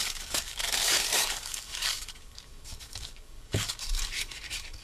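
Thin decoupage tissue paper rustling and crinkling as it is handled and laid down, busiest in the first two seconds. About two-thirds of the way through there is a single sharp tap.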